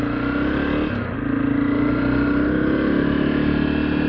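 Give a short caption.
A 2023 Honda CRF250F's air-cooled single-cylinder four-stroke engine on the move.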